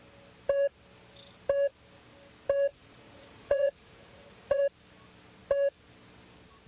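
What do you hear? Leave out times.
Video countdown leader beeping.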